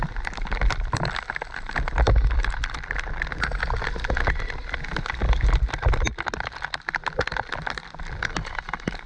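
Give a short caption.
Mountain bike rolling fast down a wet, muddy dirt trail in a heavy downpour: rain hiss packed with constant clicks and rattles from the bike over the rough ground, with low rumbles now and then.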